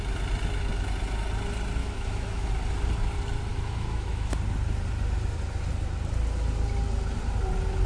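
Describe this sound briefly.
New Holland 3600-2 tractor's three-cylinder diesel engine running hard under heavy load, hauling a fully loaded trolley through deep mud.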